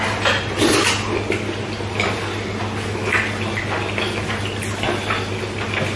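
Wet eating sounds of people eating soupy food with their hands: chewing, lip smacks and a slurp about half a second in, with a few small clicks, over a steady low hum.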